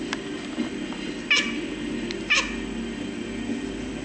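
Domestic cat giving two short, high chirps about a second apart, each dropping quickly in pitch.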